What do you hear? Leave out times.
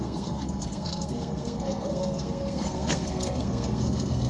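Used engine oil draining in a steady stream into a container during an oil change.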